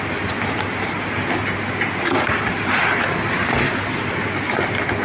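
Cardboard keyboard box being handled and opened: a handful of short, sharp taps and scrapes of cardboard, the two loudest close together about two and a half seconds in, over a faint steady hiss.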